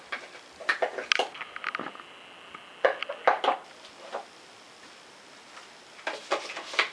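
Handling of the iPad mini's cardboard box and charger parts: scattered light taps and clicks in a few short clusters as small plastic pieces are set into the box tray and the box is moved.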